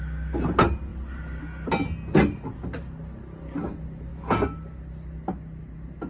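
Metal engine parts clanking and knocking as they are handled and set into place in the engine bay: a series of sharp clanks, the loudest about half a second in, over a steady low hum.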